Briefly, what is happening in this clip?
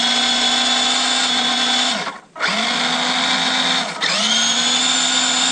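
ZOWFUN Mobius 1:16 RC tow truck's 380 brushed electric motor and freshly greased four-wheel-drive gear train whining as they spin the wheels in the air.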